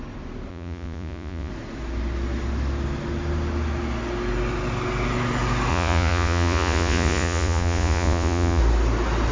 Tunnel, Zoetermeer
Traffic noise under tunnel